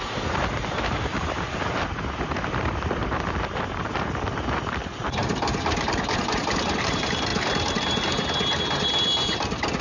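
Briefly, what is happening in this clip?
Steady mechanical noise.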